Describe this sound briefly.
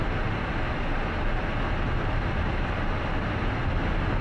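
Steady rumble of a car being driven, tyres and engine heard from inside the cabin.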